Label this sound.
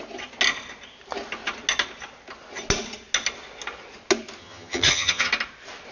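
spanner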